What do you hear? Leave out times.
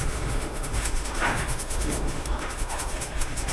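Bristles of an old toothbrush scrubbing under fingernails to clear out trapped dead skin: quick, repeated scratchy strokes.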